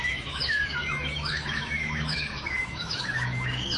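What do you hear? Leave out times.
A contest chorus of white-rumped shamas (murai batu) singing at once: dense, rapid, overlapping whistles and chirps with no let-up. A low murmur sits underneath at times.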